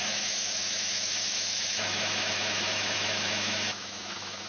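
Carbatec BDS-1523H 3/4 hp combination belt and disc sander running, with a wooden block held against its 9-inch sanding disc. A steady motor hum lies under a loud sanding hiss, and the hiss gets brighter about four seconds in.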